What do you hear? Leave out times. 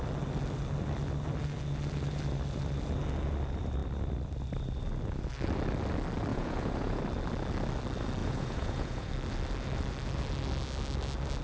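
Yuneec Typhoon G quadcopter's electric motors and propellers, heard from the GoPro slung beneath it.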